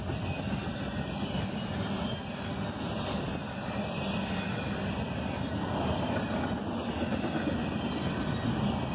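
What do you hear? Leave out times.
Double-stack intermodal container freight train passing, its steel wheels rolling steadily on the rails.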